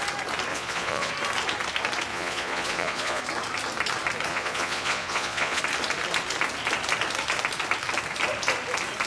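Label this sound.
applause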